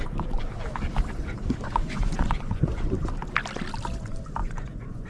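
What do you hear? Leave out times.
A dog whimpering on a paddle board, short high whines again and again over a steady low rumble.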